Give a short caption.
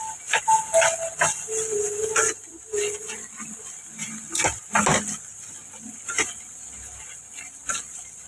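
Wooden chopsticks clicking and knocking against a metal wok while stir-frying squid with celery and green onions: irregular taps.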